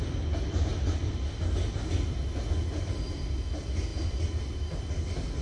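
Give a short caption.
Keisei AE-series Skyliner electric train crossing a river railway bridge.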